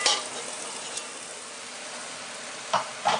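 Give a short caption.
Asari clams sizzling in white wine and olive oil in a frying pan, a steady loud hiss of bubbling liquid.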